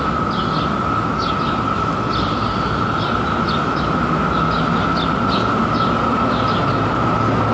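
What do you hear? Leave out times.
Distant chorus of Brood II periodical cicadas, a steady even drone, with short high bird chirps scattered over it.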